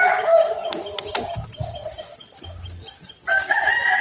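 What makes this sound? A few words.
chicken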